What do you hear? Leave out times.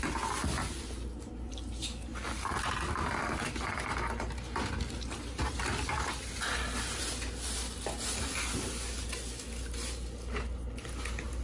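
Clear plastic takeout clamshell containers being handled and moved on a table, giving scattered crinkles and clicks.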